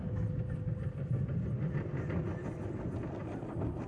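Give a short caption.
Automatic car wash heard from inside the car: the spinning cloth wash brushes rumble and slap against the body and windshield in a steady, loud churn of rapid clatter.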